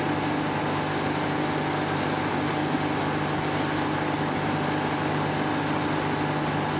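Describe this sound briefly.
Tow boat's engine running steadily at speed, a constant drone with the rush of water over it.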